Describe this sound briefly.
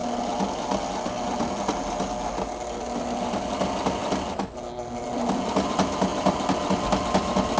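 Sailrite sewing machine stitching slowly in straight stitch through bias binding on clear vinyl, a steady motor hum with the needle's rhythmic clatter.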